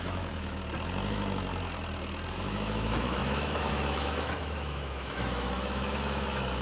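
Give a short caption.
Mahindra Arjun Novo 605 DI 4WD tractor's diesel engine working hard under load, hauling a loaded trolley through loose dirt, its revs rising and falling over and over.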